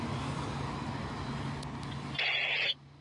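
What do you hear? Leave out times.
Fire apparatus and street traffic with a steady engine hum.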